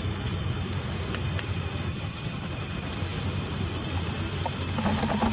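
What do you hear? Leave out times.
Steady high-pitched drone of a forest insect chorus, holding two constant shrill pitches.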